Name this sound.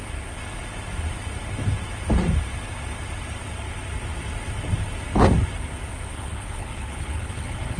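windshield wiper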